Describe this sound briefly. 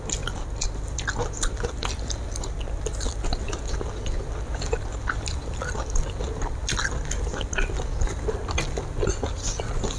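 A person chewing a mouthful of rice, fried fish and raw vegetables close to the microphone: frequent short crunches and wet mouth clicks, over a low steady hum.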